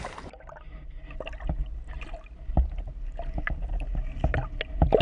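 A hooked brook trout splashing at the surface, then heard from underwater as it fights the line: muffled gurgling and bubbling with a low rumble and scattered sharp knocks, the knocks loudest near the end.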